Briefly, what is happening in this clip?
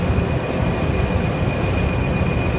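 Class 20 diesel locomotive's English Electric eight-cylinder turbocharged engine idling while the train stands, heard close up: a steady low rumble with a constant high turbocharger whistle.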